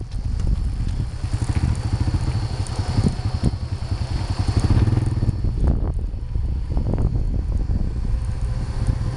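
Vehicle engine running steadily with fast, even low pulses while travelling along a road, mixed with wind buffeting the microphone and a few brief thumps.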